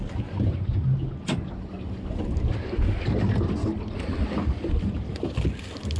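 Wind rumbling on the microphone, with rustling and knocks from gear being handled and a sharp click a little over a second in.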